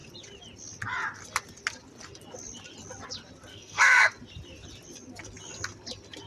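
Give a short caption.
A flock of house crows cawing.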